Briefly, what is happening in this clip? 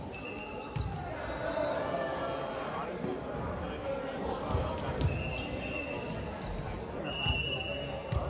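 Volleyball ball strikes and bounces ringing in a large gymnasium, with short squeaks of sneakers on the hardwood court several times and players shouting.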